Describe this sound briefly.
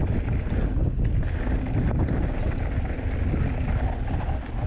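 Heavy wind buffeting the microphone of a mountain bike's camera on a fast descent, over the rush of tyres on a dirt trail, with the bike knocking and rattling over bumps throughout.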